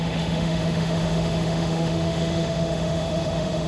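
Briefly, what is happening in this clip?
Fendt 512 tractor engine idling with a steady, even hum.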